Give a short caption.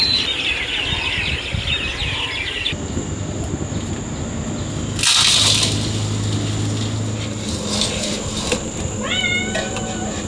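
Countryside ambience: insects keep up steady high-pitched trills while birds chirp.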